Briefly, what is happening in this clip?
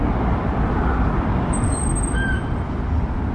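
City street ambience.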